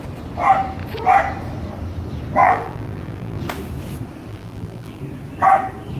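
A dog barking: five short single barks, two close together, then one, then two more a second apart, over steady low background noise.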